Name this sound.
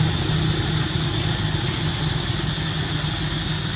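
vehicle engine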